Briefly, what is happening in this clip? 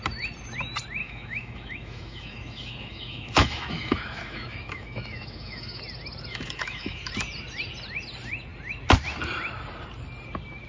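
Axe blows into knotty, crotchy red maple rounds.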